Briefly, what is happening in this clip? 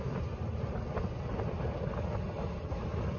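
A fishing boat under way: its engine runs steadily, with wind buffeting the microphone.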